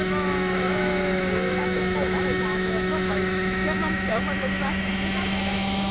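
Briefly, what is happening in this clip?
Radio-controlled model helicopter's glow engine and main rotor running steadily: a constant, high-pitched drone made of several steady tones. Some of the upper tones rise and fall in pitch as the helicopter moves about.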